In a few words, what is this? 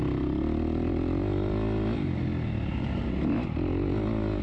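dirt bike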